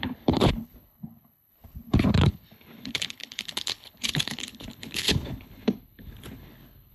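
Toy packaging being torn and crinkled by hand in irregular bursts with short pauses, the loudest rip about two seconds in.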